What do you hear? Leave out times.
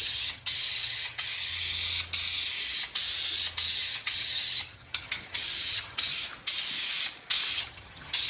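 VHT burnt copper aerosol spray paint hissing from the can as a coat is sprayed onto a valve cover.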